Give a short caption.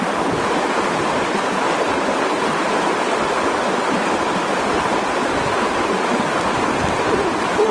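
Shallow river rushing over rocks, a steady hiss of running water.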